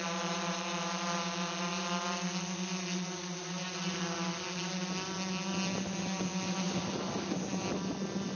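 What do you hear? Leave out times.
Camera drone's propellers and motors running in flight, heard close up: a steady multi-tone drone whose pitch wavers slowly as it manoeuvres, over a thin, steady high whine.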